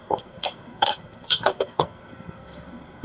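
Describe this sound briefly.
Several short clicks and taps.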